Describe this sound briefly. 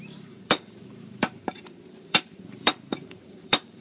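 Cleaver chopping raw lamb meat on a wooden log chopping block.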